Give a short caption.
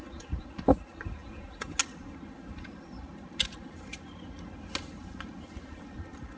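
Handling noise from an airsoft electric rifle (AEG).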